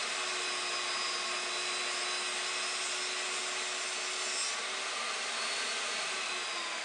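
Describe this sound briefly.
Chicago Electric benchtop table saw with a 10-inch blade starting up and running.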